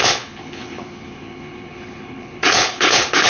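Pneumatic upholstery staple gun firing staples through trim into a wooden chair frame: two quick shots at the start, then after a pause of about two seconds, four more shots about a third of a second apart.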